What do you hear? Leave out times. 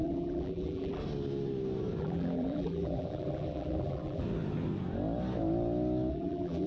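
Small four-stroke pit bike engine under race throttle, revving up and dropping back again and again as the rider accelerates, shifts and backs off through the track's corners and straights.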